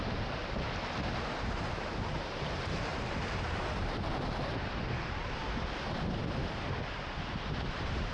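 River whitewater rushing steadily around an inflatable raft, with wind buffeting the microphone.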